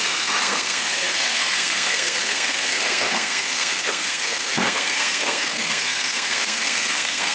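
Steady sizzling hiss of food frying in the kitchen, with a couple of faint knocks around the middle.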